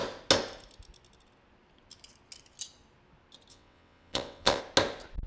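Hammer striking a steel center punch with a wide, nearly flat point to flare the end of a tubing rivet through stacked sheet metal. Two sharp metallic blows come just after the start, then light clicks, then three more quick blows and a dull thump near the end.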